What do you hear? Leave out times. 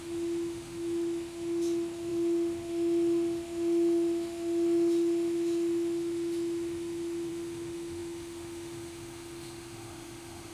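Singing bowls sung by running a mallet around the rim.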